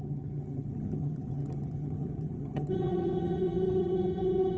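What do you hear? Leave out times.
Low road and engine rumble inside a moving car.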